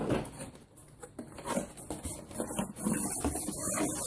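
Cardboard packaging being handled: an inner box slid out of its outer box and its flaps opened, giving scattered soft knocks and scuffs, then a steadier scraping rustle from about three seconds in.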